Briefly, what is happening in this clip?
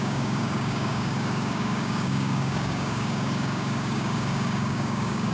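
A steady low hum of a running motor, holding an even pitch, with a couple of faint ticks.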